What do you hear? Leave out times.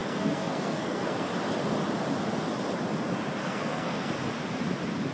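Surf washing up a sandy beach: a steady rush of small breaking waves and wash.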